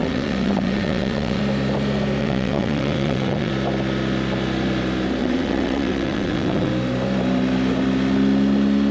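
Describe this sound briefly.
Motorcycle engine heard on board while riding, with wind rushing over the microphone. The engine note holds steady.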